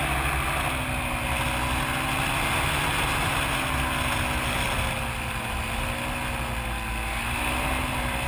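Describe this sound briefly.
Microlight trike's engine running in flight under heavy wind rush, its note rising and falling repeatedly as the throttle is worked on the approach to landing.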